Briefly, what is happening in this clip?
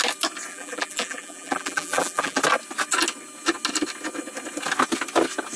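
Small metal bar clamps being slid onto plywood and screwed down by hand: irregular metallic clicks, clinks and short rattles, with a few sharper knocks.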